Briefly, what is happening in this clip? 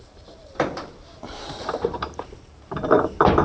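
Metal clinks and knocks of tools on the drive shaft's bottom nut as it is tightened on a Fisher & Paykel direct-drive washing machine.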